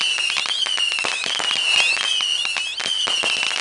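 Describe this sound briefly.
Fireworks crackling: a dense, irregular rattle of many sharp little pops, packed closely together.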